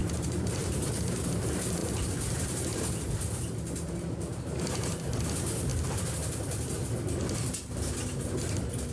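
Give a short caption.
Go North East single bus in service, heard from inside: the diesel engine running steadily under a dense, constant rattle of the bodywork and fittings.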